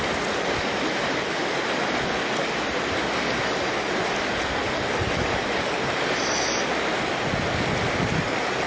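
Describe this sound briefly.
River water rushing steadily over stones in a shallow rocky stretch.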